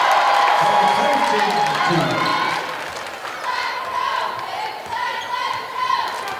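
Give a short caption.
Basketball game ambience in a gym: a ball dribbling and bouncing on the hardwood floor under a steady murmur of crowd and player voices.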